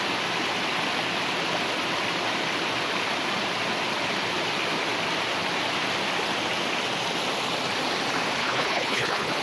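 Steady rush of running water from a creek or cascade, an even hiss without breaks.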